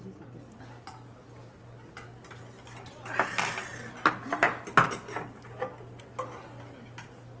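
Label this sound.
tableware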